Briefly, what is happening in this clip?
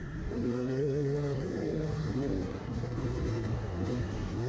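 Yamaha 250 two-stroke motocross bike engine ridden hard on a dirt track, its pitch rising and falling over and over as the rider works the throttle and gears.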